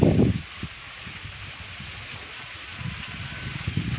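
Wind buffeting the microphone outdoors, loudest as a low rumble in the first half second, over a steady rain-like hiss of open-air background noise.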